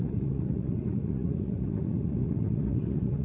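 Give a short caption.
Steady cabin noise of a Boeing 737-800 in flight, heard from a window seat: the deep, even drone of its CFM56 turbofan engines and the rush of air along the fuselage, unchanging throughout.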